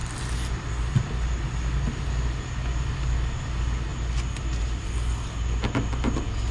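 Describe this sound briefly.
A few short, soft rasps as the red backing liner is peeled off double-sided tape behind a plastic bumper trim piece, over a steady low rumble and a faint steady high whine.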